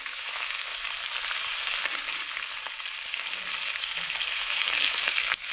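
Whole chadhaniche fish frying in hot oil in an iron tawa: a steady sizzle with crackling spatter from the whole pan.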